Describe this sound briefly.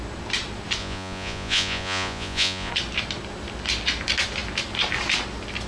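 A corgi's claws clicking on a hardwood floor as it steps about: irregular clusters of short, sharp ticks.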